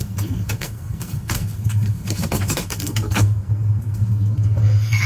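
A steady low hum with scattered light clicks and taps. Near the end a high, warbling call begins.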